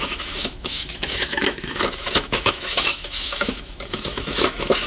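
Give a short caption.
Cardstock being folded and creased by hand along its score lines: irregular crisp clicks, rubs and papery crackles as the sheet is bent and handled.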